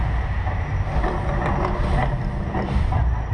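Deep, steady rumble of the Mirage volcano show, with short whooshing surges every second or so as the flames erupt.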